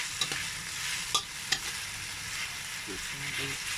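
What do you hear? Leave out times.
Beef, onion and garlic sizzling in an oiled wok while a spatula stirs them, with several sharp clicks as the spatula knocks against the pan.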